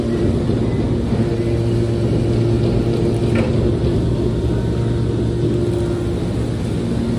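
Hydraulic scrap metal baler running: a steady low hum from its hydraulic power unit as the ram pushes out a compressed bale of metal shavings, with a brief sharper sound about three and a half seconds in.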